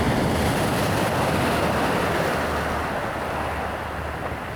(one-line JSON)
{"title": "Ponso no Tao, Taiwan - Sound of the waves", "date": "2014-10-28 16:20:00", "description": "In the beach, Sound of the waves\nZoom H2n MS +XY", "latitude": "22.05", "longitude": "121.51", "altitude": "11", "timezone": "Asia/Taipei"}